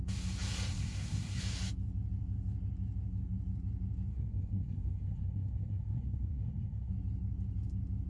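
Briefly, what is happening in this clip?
Cammed Hemi V8 of a Ram 1500 pickup idling with a steady, lumpy rhythm, heard from inside the cab, with a few short bursts of hiss.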